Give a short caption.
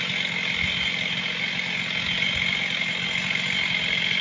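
Chainsaw engine running steadily at an even pitch, heard from a distance.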